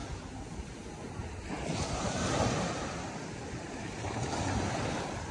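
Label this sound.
waves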